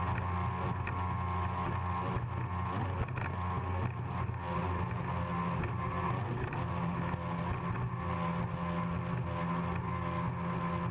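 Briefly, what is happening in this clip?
Racing powerboat's engines running hard at a steady, unbroken note as the boat runs at racing speed through rough water, with the hiss of spray and water rushing past the hull.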